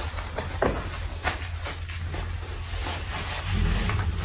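Newspaper spread on the floor rustling, with a few short taps and clicks, as puppies and a person move about on it, over a low steady hum.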